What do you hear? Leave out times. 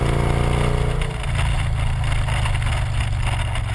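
Victory motorcycle's V-twin engine pulling up a winding mountain road, rising in pitch several times as the throttle is opened and dropping back as the rider eases off, under a steady rush of wind over the bike.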